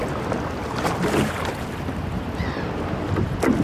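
Single racing scull being rowed: water moving along the hull and oars working, with a brief stroke sound about a second in and a louder one near the end.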